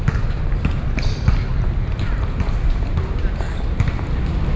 中山區大直里, Taipei City - Walking across the different streets
Walking across the different streets, Traffic Sound, Sunny mild weather
Please turn up the volume
Binaural recordings, Zoom H4n+ Soundman OKM II
Zhongshan District, Taipei City, Taiwan, 16 February